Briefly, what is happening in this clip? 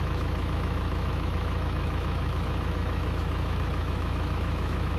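Claas Arion 430 tractor's diesel engine running at a steady idle close by.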